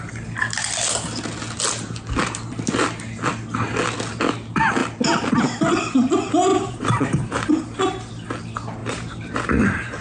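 Two people biting into and chewing the crisp One Chip Challenge tortilla chip, a steady run of close crunches and chewing noises.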